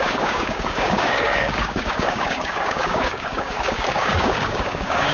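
Heavy splashing and churning water as a Nile crocodile grips a struggling wildebeest in a river.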